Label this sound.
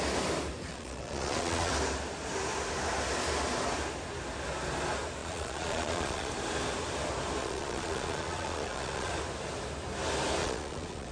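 snowboard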